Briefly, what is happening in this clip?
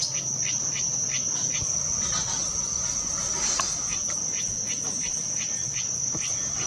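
A steady, high-pitched insect drone, unbroken throughout, with short sharp clicks scattered irregularly through it.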